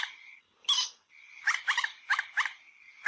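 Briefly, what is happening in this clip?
Common moorhens giving fighting calls: a rapid, uneven run of short, sharp clucking and croaking notes, one after another.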